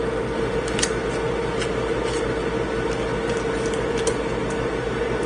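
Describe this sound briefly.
A steady background hum with one constant tone, and a few faint clicks and taps from a knife slicing butter and pats of butter being set down on aluminum foil.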